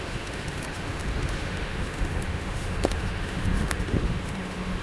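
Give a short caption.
Blizzard wind rushing and buffeting the camera microphone, with heavy low rumbling gusts.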